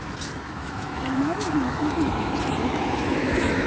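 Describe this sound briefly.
A car driving past on the road.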